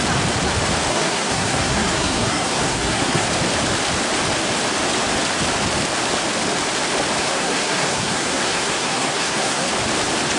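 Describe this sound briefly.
Dense, loud splashing of a mass of fish thrashing at the surface of the water inside a hauled-in seine net.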